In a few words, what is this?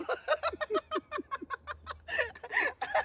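laughter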